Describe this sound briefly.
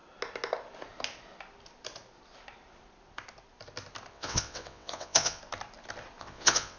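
Typing on a laptop keyboard.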